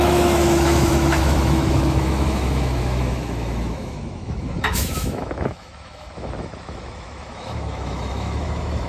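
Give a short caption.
Caterpillar C15 diesel engine of a Peterbilt 357 truck driving at low speed, its pitch rising and falling as it pulls away and eases off, loudest as the truck passes close.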